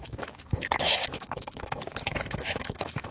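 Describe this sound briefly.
Close-miked eating sounds: chewing with a dense, irregular run of clicky mouth sounds as spicy fried chicken leg pieces and stir-fried noodles are bitten and chewed.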